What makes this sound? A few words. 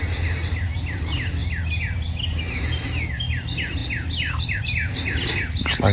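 bird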